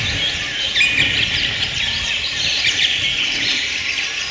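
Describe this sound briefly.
Many birds chirping and calling at once, a dense continuous chorus of short high notes, with a faint low rumble underneath.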